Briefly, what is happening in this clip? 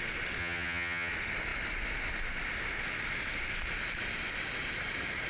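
Shallow rocky mountain stream babbling steadily over stones, with a few brief low bumps.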